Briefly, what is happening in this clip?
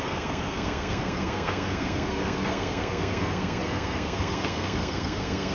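Heavy machinery of the sugar factory's cane-unloading yard running steadily: a continuous rumble with a low hum and rattling.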